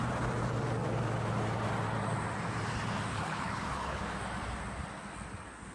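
A car driving past on a road, tyre and engine noise over a low engine hum. It is loudest about half a second in and fades away over the next few seconds.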